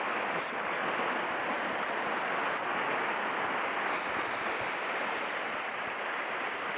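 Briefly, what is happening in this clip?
A rocky mountain stream rushing over boulders in small whitewater cascades: a steady, even rush of water.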